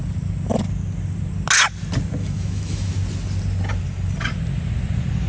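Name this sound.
vehicle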